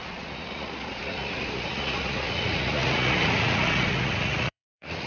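Steady motor-vehicle engine and road noise, growing louder in the second half, broken by a short dead gap near the end.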